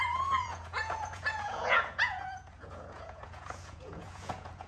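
Six-week-old American bully puppy whining and yelping in a run of short high cries as dewormer is given by oral syringe; the cries stop about two and a half seconds in.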